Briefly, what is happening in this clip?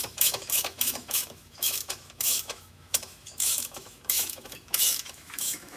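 Hand ratchet wrench clicking as it runs a nut onto a fan shroud bracket bolt, in quick runs of clicks with short breaks between strokes.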